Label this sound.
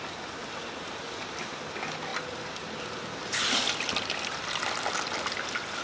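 water pouring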